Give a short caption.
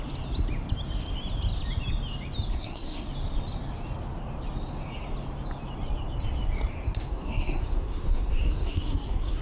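Birds singing, many short overlapping chirps, over a steady low rumble.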